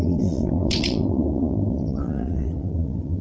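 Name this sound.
rumble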